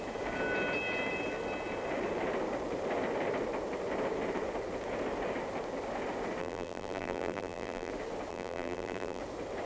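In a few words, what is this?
train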